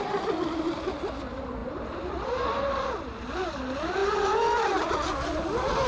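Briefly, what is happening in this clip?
Radio-controlled model racing boat's motor running across open water.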